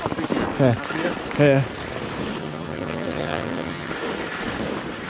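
Skis sliding over packed snow and wind on the microphone while skiing downhill, a steady rushing noise that starts suddenly as the run begins.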